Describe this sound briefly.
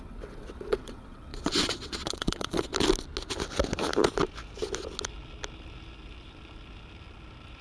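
Handling noise from the camera being picked up and moved in close.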